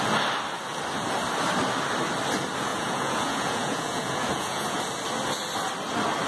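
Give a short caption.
Steady rushing machine noise of an ADPRO Weighmetric eight-head oil filling machine running, filling plastic jerrycans.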